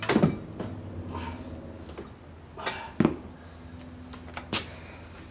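Several sharp metal clunks and knocks as a BC Racing coilover is worked into place against the front suspension parts: one about half a second in, two around the middle and one near the end.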